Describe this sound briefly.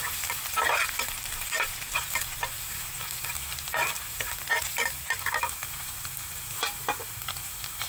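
Minced garlic sizzling in oil in a nonstick pan, stirred with a metal spatula that scrapes and taps the pan.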